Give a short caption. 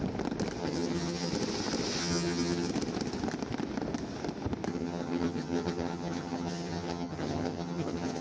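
Unbroken barrage of fireworks and firecrackers going off all across a neighbourhood, countless bangs and crackles blending into one steady, dense crackle with no let-up.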